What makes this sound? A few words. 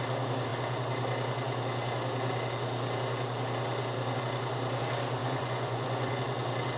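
lathe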